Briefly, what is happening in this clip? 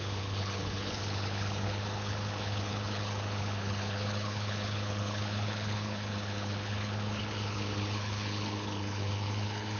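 Long-tail boat's exposed automotive engine running at a steady speed, a loud even drone that does not change pitch, over the constant rush of water spray and wind.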